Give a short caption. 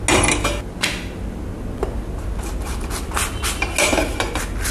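Stainless steel kitchen utensils, tongs and a steel plate, clinking and clattering while rotis are cooked at the stove.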